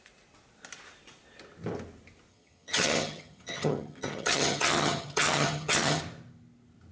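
Ratchet wrench tightening the bolt of the speed sensor on a Honda Pioneer 500 transmission case: a few light clicks, then about five quick ratcheting strokes.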